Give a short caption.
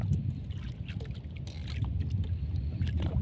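Steady low rumble of wind and water around a small open fishing boat, with scattered knocks and scrapes as a longline is hauled in by hand over the gunwale.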